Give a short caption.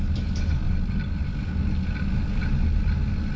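Wind rumbling over the microphone of a bike-mounted GoPro as the bicycle coasts downhill, a steady low buffeting.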